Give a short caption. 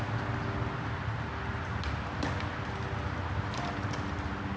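Outdoor city ambience: steady traffic rumble from a nearby road, with a few sharp clacks.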